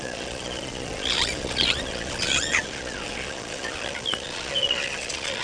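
Wild birds giving short chirps and calls, a cluster about a second in and more around three and a half to four and a half seconds in, over a steady low background rumble.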